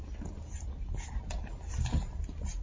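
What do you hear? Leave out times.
Two chihuahua puppies playing with toys on carpet: scuffling paws, rustling plush and rope toys and small knocks, in uneven bursts.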